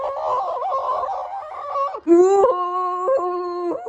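A person's voice doing a long, drawn-out screaming wail for a toy frog character. It wavers roughly for about two seconds, breaks off briefly, then is held on a steady pitch with small jumps up and down.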